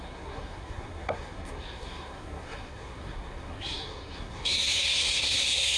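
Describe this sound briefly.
Azure-winged magpies giving short harsh calls.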